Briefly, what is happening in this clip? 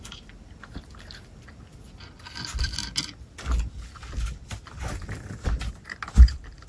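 A cat eating from a dish.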